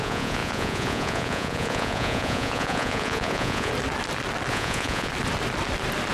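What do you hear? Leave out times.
Steady rain falling on hard surfaces, a continuous hiss dotted with many small drop ticks.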